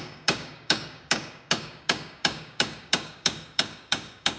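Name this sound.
hammer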